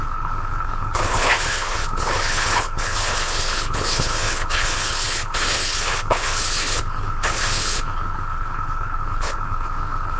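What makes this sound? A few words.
airbrush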